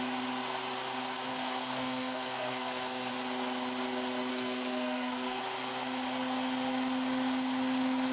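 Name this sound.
tool post grinder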